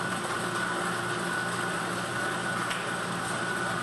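Lottery draw machine's air blower running with a steady hum and a faint whine while the last ball is blown up into the capture chamber; one faint click about three seconds in.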